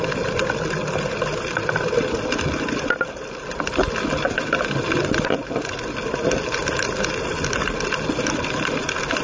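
Underwater ambience picked up through a camera housing: a steady low hiss with scattered sharp clicks and crackles, two of them louder, one about a third of the way in and one a little past the middle.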